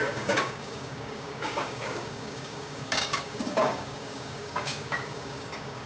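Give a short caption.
Steel ladle stirring braised pork ribs and taro in a wok, with irregular knocks and scrapes against the pan.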